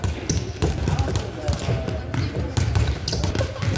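Several basketballs bouncing on a hardwood gym floor as children dribble, making many uneven, overlapping thuds.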